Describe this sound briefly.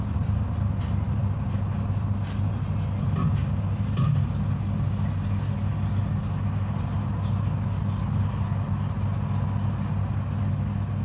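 Steady low machine hum, with a few light knocks.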